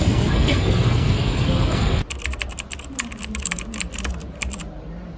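Steady loud noise that cuts off abruptly about two seconds in, followed by a quick, irregular run of light clicks lasting about two and a half seconds.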